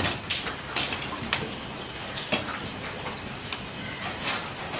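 A large knife cutting through a whole fish on a wooden chopping block: about eight sharp knocks and scrapes of the blade, irregularly spaced.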